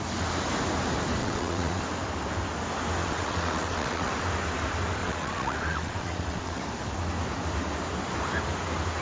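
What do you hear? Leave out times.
Ocean surf breaking and washing up the beach in a steady wash of noise, with wind buffeting the microphone in a low rumble.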